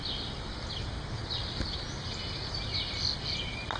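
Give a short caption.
Wooden-headed croquet mallet striking croquet balls.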